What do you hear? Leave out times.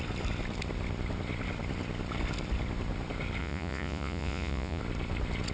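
Steady splashing and lapping of choppy salt water against the bow of a paddled prototype kayak as it moves along, with a couple of faint clicks.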